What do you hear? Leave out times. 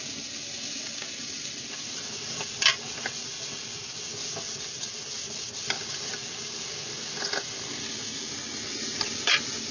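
Slices of meat sizzling in a frying pan over an open wood fire, a steady frying hiss with a few sharp clicks.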